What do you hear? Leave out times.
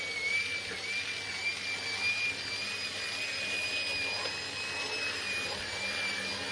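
Numatic Henry XL NVR370-11 tub vacuum cleaner running steadily while vacuuming carpeted stairs.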